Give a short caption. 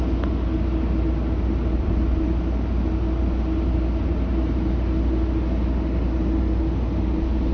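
Steady low rumble and drone inside a Metrolink commuter-train passenger car rolling along, with a constant humming tone over the running noise.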